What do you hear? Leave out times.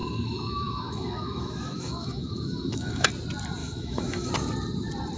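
Crickets chirring in a steady high chorus over low outdoor background noise, with a few sharp clicks.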